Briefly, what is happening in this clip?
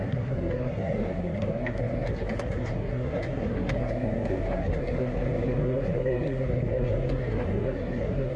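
Steyr 4130 Profi CVT tractor's diesel engine running steadily, heard from inside the cab, with a wavering whine over the drone.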